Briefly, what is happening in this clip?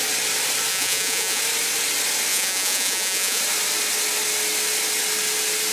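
Large sawmill band saw cutting through a huge mahogany log: a steady, loud rushing of the blade in the wood over a constant whine.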